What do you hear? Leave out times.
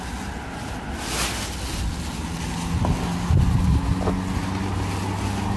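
Plastic trash bags rustling and crinkling as they are handled in a dumpster, over a steady low hum.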